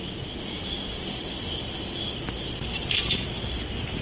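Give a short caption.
A steady, faint night chorus of crickets trilling high and continuously.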